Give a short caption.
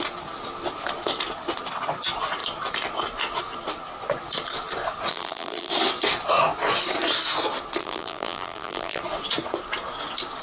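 Close-miked chewing and biting of braised beef off the bone: wet mouth clicks and smacks throughout.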